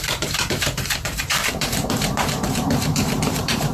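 A deck of tarot cards being shuffled overhand, packets lifted and dropped from hand to hand, making a quick run of soft card clicks and slaps, several a second.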